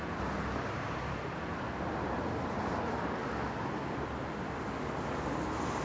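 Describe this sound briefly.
Road traffic on a busy multi-lane city avenue: a steady rush of passing cars that swells and eases as vehicles go by.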